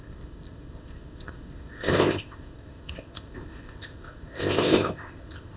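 Soft chewing and mouth sounds of a person eating a spoonful of sour curry with greens. Two short bursts come about two and four and a half seconds in, with a few faint clicks between them, over near silence.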